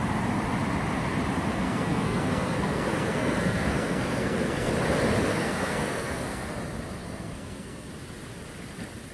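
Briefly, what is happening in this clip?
Heavy surf breaking and washing up a sandy beach.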